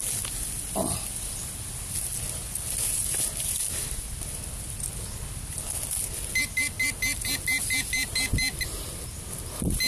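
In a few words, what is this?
metal detector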